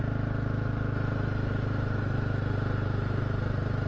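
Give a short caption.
Motorcycle engine running steadily under way, heard from the rider's seat.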